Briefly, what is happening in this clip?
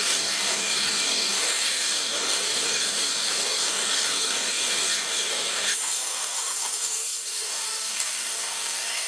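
Benchtop table saw running and ripping walnut and red oak boards, a loud steady cutting noise with a whine from the blade.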